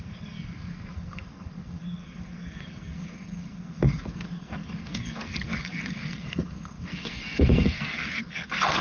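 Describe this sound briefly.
Small knocks and water sounds around a plastic fishing kayak.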